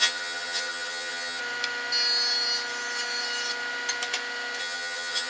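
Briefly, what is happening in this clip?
Wooden boards knocking and clattering as they are handled.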